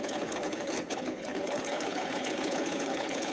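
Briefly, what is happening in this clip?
Domestic electric sewing machine running steadily at high speed, its needle stitching rapidly through filter fabric.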